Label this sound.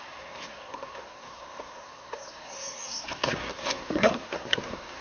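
footsteps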